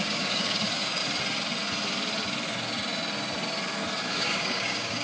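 Norwood LumberMate LM29 portable band sawmill's engine running steadily.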